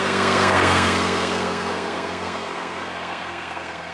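A motor vehicle passing by: engine hum and road noise swell to a peak about a second in, then slowly fade away.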